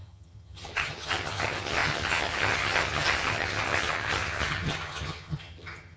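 Audience applauding at the end of a talk, starting about a second in and dying away near the end.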